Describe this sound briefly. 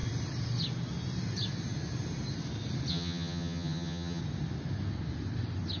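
Steady low rumble of distant road traffic.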